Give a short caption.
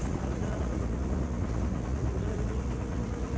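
Motorcycle on the move, its engine note stepping up and down in pitch, under a heavy rumble of wind on the microphone.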